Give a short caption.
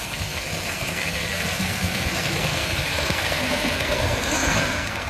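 Model trains (Bachmann OO-gauge GWR Manor locomotives and coaches) running on an outdoor garden layout.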